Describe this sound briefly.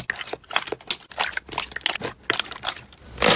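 Slime being worked by hand, giving sticky clicks and small pops.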